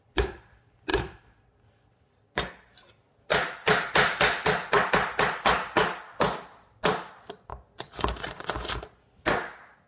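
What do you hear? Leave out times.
A kitchen knife chopping down repeatedly on a RAM stick on a hard tabletop, each blow a sharp knock with a brief metallic ring. A few separate blows come first.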